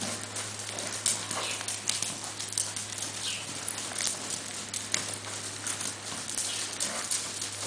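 Paint horse trotting on the sand footing of an indoor arena: a run of dull hoofbeats, heard over a steady low hum.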